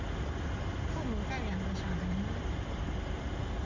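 Car engine idling with a steady low rumble. About a second in, a person's soft, drawn-out voice glides down in pitch and trails off.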